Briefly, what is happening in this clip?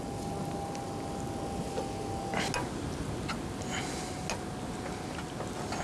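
A few sharp, light clicks of a metal utensil against a stainless steel frying pan as greens are stirred into the sauce.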